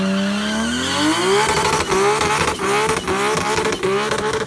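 A BMW E30's swapped-in Toyota Supra straight-six engine revving hard during a burnout as the rear tyres spin in clouds of smoke. The revs climb steadily over the first second and a half, then rise and fall sharply about twice a second.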